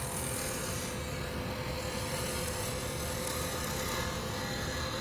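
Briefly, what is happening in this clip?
Lathe spinning a pen blank on its mandrel with a steady hum, while a turning tool takes light finishing cuts: a hissing scrape that swells and fades with each pass.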